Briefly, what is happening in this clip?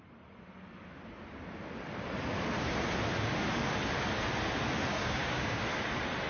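Tohoku Shinkansen train passing through the station at close to 300 km/h without stopping.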